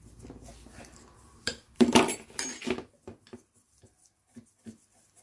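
Small metal carburetor parts and hand tools clinking and clattering on a workbench as a throttle-cable bracket and its fittings are taken off. The loudest is a burst of ringing metallic clinks about two seconds in, followed by a few light taps.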